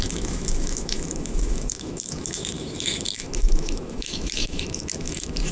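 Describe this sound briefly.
A knit-gloved hand scratching and rubbing rough, scaly tree bark close to the microphone.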